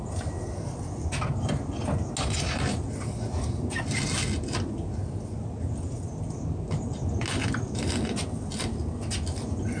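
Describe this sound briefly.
Scattered light clicks and metallic clinks of hand tools during windshield removal work on the car, about a dozen spread irregularly, over a low background rumble.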